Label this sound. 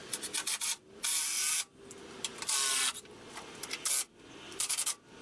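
cordless drill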